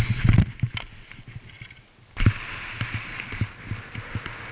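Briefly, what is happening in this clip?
Skis scraping and hissing over packed snow on a GoPro, with many low knocks as they run over bumps.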